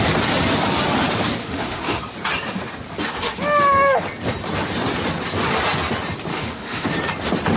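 Furniture and household objects rattling and clattering as an apartment room shakes in an earthquake, with several sharper knocks. About four seconds in comes one short cry that bends down at the end.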